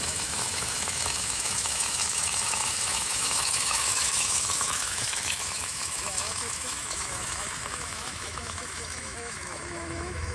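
Burgers frying, a faint steady sizzle that fades away over the last few seconds.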